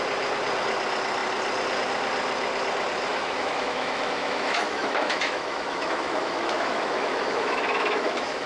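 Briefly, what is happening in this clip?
John Deere 410 backhoe's engine running steadily while its hydraulics move the boom and bucket, with a few short metal knocks along the way.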